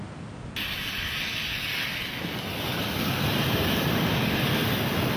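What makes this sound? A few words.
frying pan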